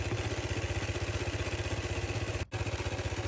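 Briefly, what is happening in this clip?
1934 Harley-Davidson CAC speedway racer's single-cylinder alcohol engine running steadily.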